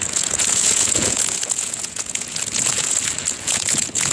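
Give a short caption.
Strong blizzard wind buffeting the microphone with an uneven rushing noise, mixed with dense irregular crackling and rustling as the handheld device is moved.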